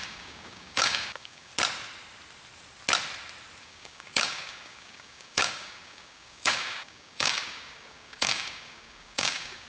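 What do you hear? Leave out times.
Suppressed .22 LR shots from a Remington 597 semi-automatic rifle fitted with a TBA Peacemaker rimfire suppressor. Each is a sharp crack with a short ring.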